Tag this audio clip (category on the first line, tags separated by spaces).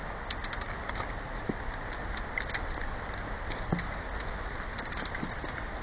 Soundscapes > Nature
phenological-recording soundscape